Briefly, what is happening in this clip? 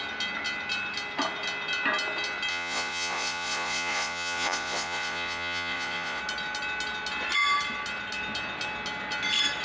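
Railway level-crossing warning bell ringing steadily, with a few sharp knocks.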